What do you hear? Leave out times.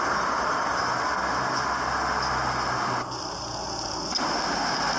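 Street traffic noise.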